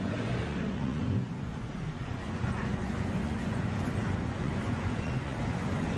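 Steady low rumble of road traffic and running engines under general street-market background noise.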